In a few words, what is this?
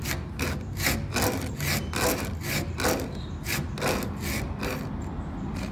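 file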